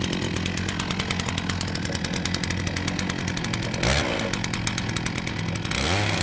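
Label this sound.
chainsaw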